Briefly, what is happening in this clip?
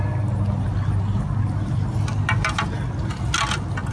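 Stainless steel beer can chicken rack and drip pan clinking and rattling as a whole chicken is worked down onto the can, a series of short irregular metallic clicks over a steady low hum.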